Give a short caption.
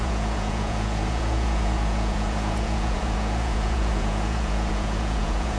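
Engine of a truck-mounted aerial work platform running steadily with a low hum.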